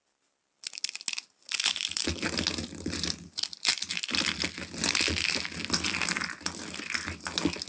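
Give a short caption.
Dry soap shavings crushed and crumbled between the fingers: a dense, crisp crunching and crackling of many small flakes. It comes in two long spells.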